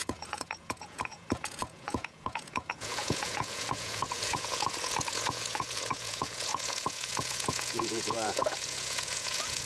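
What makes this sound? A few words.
mortar and pestle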